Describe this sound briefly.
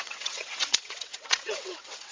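Dry sticks snapped by hand for firewood: a run of sharp, irregular cracks and snaps.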